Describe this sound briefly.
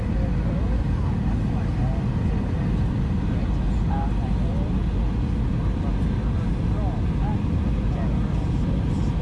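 Cabin noise of an Airbus A319 airliner descending: the steady, loud rumble of the jet engines and the air rushing past the fuselage, heard from a window seat over the wing, with a faint steady hum held above it.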